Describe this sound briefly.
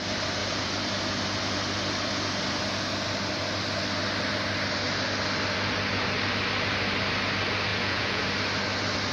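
Boiler-room machinery running: a loud, even roar over a steady low hum, with motor-driven water pumps on the boiler's piping.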